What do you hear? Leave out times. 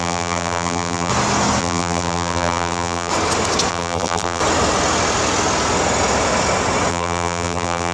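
Steady outdoor vehicle noise, an engine running with traffic hum.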